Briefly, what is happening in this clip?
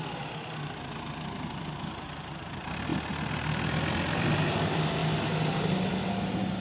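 Ford 7740 tractor's diesel engine running steadily under load as it pulls a three-disc plough through hard, dry soil, with the scrape of the discs turning the dirt.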